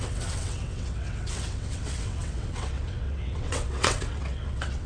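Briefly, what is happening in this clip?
Hands opening a cardboard Topps Chrome blaster box and taking out a foil card pack: scattered rustling and crinkling of card and wrapper with a few brief sharp taps, over a steady low hum.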